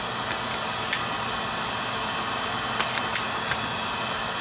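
Hand wire strippers clicking as they strip the insulation off a fan's wires: a few sharp clicks in the first second and a quick cluster of clicks about three seconds in, with a steady background hiss.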